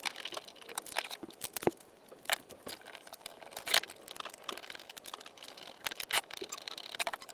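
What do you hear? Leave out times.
Small metallic clicks and clinks from hands handling a metal computer radiator-and-fan assembly and its screws. A few separate clicks come first.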